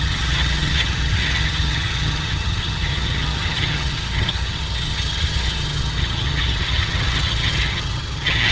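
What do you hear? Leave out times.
Motorcycle engine running while riding, with wind rumble on the camera microphone.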